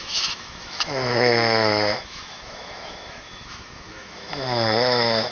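A sleeping man snoring loudly: two long snores about three and a half seconds apart, each a low, steady buzz lasting about a second.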